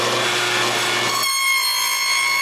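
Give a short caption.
Table saw running steadily while box joint cuts are made in boards held in a sliding jig.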